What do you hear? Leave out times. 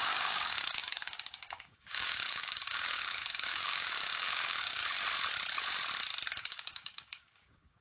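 5 kg electric demolition hammer (breaker) running but not hammering: the motor spins while the locked, jammed bit gets no back-and-forth blows.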